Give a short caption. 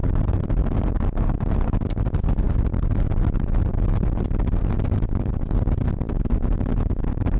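Porsche 911SC's air-cooled 3.0-litre flat-six running loud and steady as the car drives at speed, heard from inside the cabin, with road and tyre noise.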